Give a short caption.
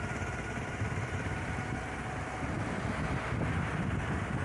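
Road noise from riding a motor scooter: wind buffeting the microphone over the scooter's engine and passing traffic. It comes in three stretches, broken by two brief total silences where the clips are cut together.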